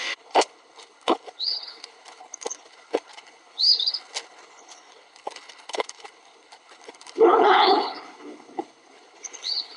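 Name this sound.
animal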